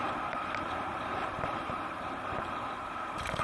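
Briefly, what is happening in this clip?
Riding a bicycle along a busy road: a steady rush of wind and passing traffic.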